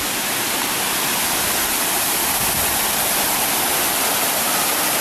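Steady rush of water from a waterfall and the river's small cascades, a hissing, even noise with a brief dropout just after the start.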